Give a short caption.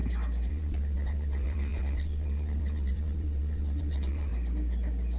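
Faber-Castell Polychromos coloured pencil scratching lightly on the paper of a colouring book in many short strokes, over a steady low hum.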